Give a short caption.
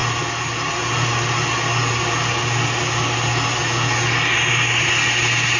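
Electric stand mixer running steadily, its wire whisk whipping heavy cream and mascarpone in a steel bowl.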